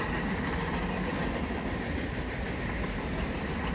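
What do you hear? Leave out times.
Freight cars of a mixed freight train (gondolas, covered hoppers and boxcars) rolling steadily past at speed, their steel wheels running on the rails. A deep rumble carries through, and a thin steady ringing tone sits over it.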